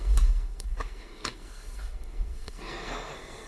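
Tarot cards being handled: a few soft clicks and taps as a card is drawn and laid on the table, with a brief sliding swish about two and a half seconds in as it is put in place.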